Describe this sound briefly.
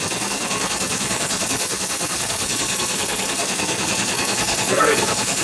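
Excimer laser firing a steady, rapid train of snapping pulses as it ablates and reshapes the cornea during laser vision correction.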